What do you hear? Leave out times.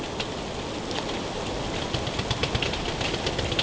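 Steady rush of wind in a snowstorm, with many light ticks of snow striking the ground blind.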